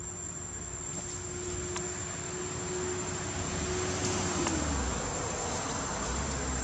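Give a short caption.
A motor vehicle passing by.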